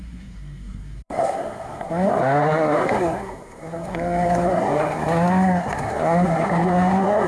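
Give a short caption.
Off-road 4x4 engines working on steep dirt slopes: first a steady low engine drone.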